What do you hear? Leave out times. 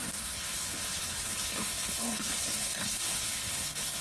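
Sliced pork sizzling and frying in a large steel wok, a steady hiss. A handful of sharp metal clanks of utensils against the wok and pots come through it.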